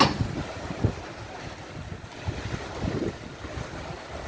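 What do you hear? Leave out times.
Wind buffeting the microphone over small waves lapping on a sandy shore.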